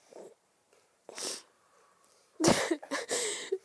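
A woman crying: a sniffling breath about one and a half seconds in, then a louder, shaky sob with short catches in the voice near the three-second mark.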